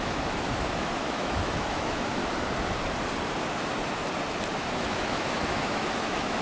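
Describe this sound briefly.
Sea surf breaking and washing up a sandy beach, a steady rushing noise.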